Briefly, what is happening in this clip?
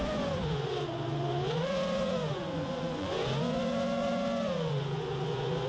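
Motors and propellers of a 3-inch FPV quadcopter whining, the pitch rising and falling again and again with the throttle.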